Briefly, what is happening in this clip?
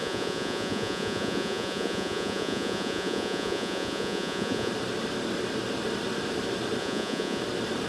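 Hot air rework station blowing a steady stream of air, a constant hiss and hum with no change, while reflowing solder balls on GPU memory pads.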